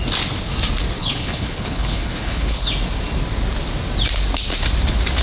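Forest ambience: a bird repeats a short falling whistle about every second and a half over a thin, steady high insect-like tone. A few sharp crackles cut in, and a low rumble builds in the second half.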